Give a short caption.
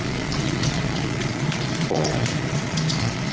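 Urad dal vadai deep-frying in hot oil in a kadai: a steady sizzle with scattered crackles and pops.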